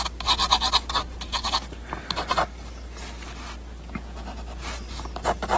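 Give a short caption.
Pencil sketching on paper.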